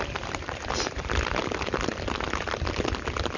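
Steady rain falling, with many small sharp ticks of drops striking close by and a low rumble underneath.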